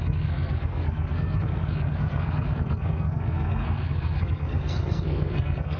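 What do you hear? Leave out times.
Steady low engine rumble with road traffic noise, picked up by a motorcycle-mounted camera's microphone beside a bus on a highway.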